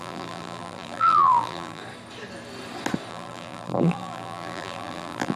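Two sharp computer-mouse clicks, about two and a half seconds apart, each followed shortly by a spoken count. About a second in there is a short, high squeak that falls in pitch.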